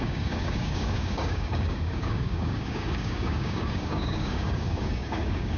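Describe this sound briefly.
Train of railroad tank cars rolling slowly across a steel girder bridge: a steady low rumble with a few sharp clicks of wheels over rail joints.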